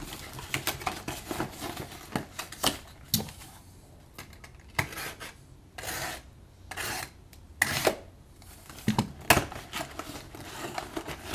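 Trading card box being handled and opened by hand: scattered clicks, taps and crinkles of cardboard and wrapping, with longer rustling swishes about five and a half and six and a half seconds in.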